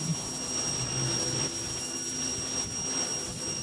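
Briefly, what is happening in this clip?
Ryobi electric pressure washer running, its motor and pump humming steadily under the hiss of the water jet spraying the pavement.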